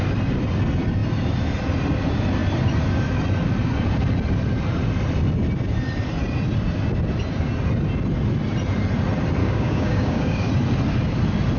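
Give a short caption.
Double-stack intermodal train's well cars rolling past: a loud, steady rumble and rattle of steel wheels on the rails, with brief faint wheel squeals now and then.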